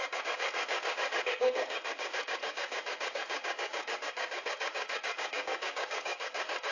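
Spirit box sweeping through radio frequencies: choppy radio static in rapid, evenly spaced pulses, several a second, with a brief snatch of tone about two seconds in.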